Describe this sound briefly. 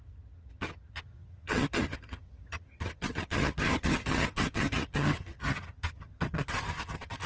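Loose Lego pieces clattering and scraping as a hand rummages through a plastic storage tub, in dense bursts of clicks and rustling with quieter gaps between them.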